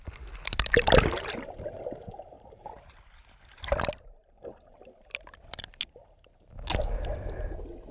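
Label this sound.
water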